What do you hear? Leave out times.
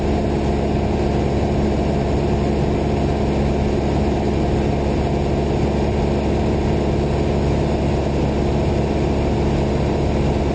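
Piston engine and propeller of a light single-engine airplane droning steadily in flight, heard from the cockpit.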